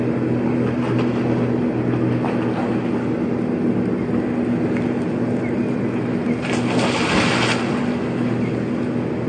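A steady low machine hum runs throughout. About six and a half seconds in, a brief rush of noise rises over it and fades within a second.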